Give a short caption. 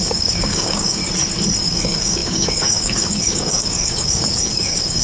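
Night insect chorus: a steady, high-pitched rapid trill from crickets. Faint scattered ticks and rustles run under it.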